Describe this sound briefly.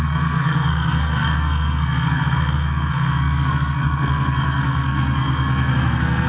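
Drone's electric motors and propellers running, a steady buzzing whine picked up close by the camera riding on the drone.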